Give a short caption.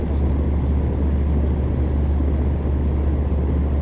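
Truck driving at highway speed: a steady low drone of engine and road noise, unchanging.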